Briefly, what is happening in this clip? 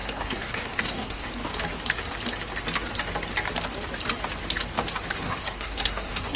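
Steady rain falling during a thunderstorm, with many small drop hits crackling close by and no thunder.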